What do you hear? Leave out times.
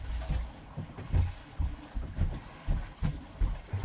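Wind buffeting the microphone on a boat at sea.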